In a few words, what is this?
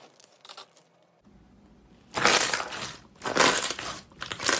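slime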